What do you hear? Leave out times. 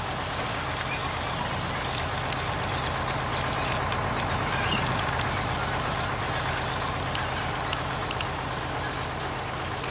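3D-printed radio-controlled King Hauler truck driving slowly, with a steady low mechanical hum from its drive.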